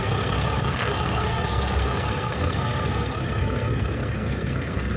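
Low, steady rumble of a distant motor vehicle engine running, with a faint hum that fades out about halfway through.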